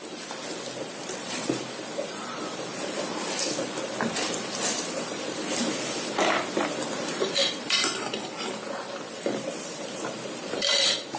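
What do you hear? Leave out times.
Grated zucchini being squeezed out by hand, a faint wet rustle, broken by a few sharp clinks and knocks of bowls being handled.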